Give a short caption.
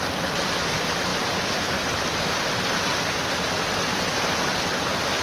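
Brook in flood after a heavy downpour.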